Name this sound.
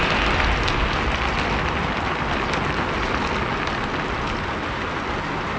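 rain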